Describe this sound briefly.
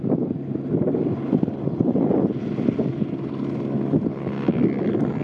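Eurocopter AS350 Squirrel helicopter flying at low level, its rotor throbbing steadily.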